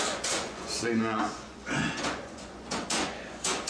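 Metal wire dog crate door being latched shut: rattling wire and several sharp metallic clicks of the latches.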